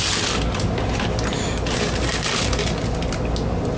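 Plastic shrink-wrap and a clear record sleeve crinkling and rustling as an LP jacket and vinyl record are handled. A louder burst of rustling comes at the start, then lighter crinkles and small taps.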